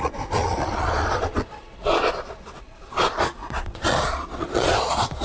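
A knife blade slitting the packing tape on cardboard shipping boxes: stretches of rasping scrapes through tape and cardboard, broken by a few sharp taps, the loudest near the end.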